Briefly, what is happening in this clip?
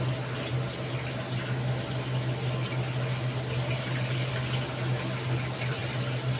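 Chicken pieces deep-frying in a wok of hot oil: a steady, loud sizzle and bubbling, over a constant low hum, with a few faint clicks.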